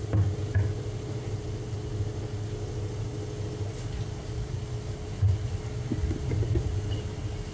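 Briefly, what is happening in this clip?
Steady low hum of a running kitchen appliance, with a faint constant tone in it, broken by a handful of sharp clicks and knocks.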